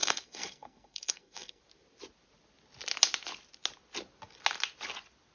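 Thick slime with eyeshadow mixed in, squeezed and pressed by hand, giving irregular clusters of crackling pops, a burst roughly every second.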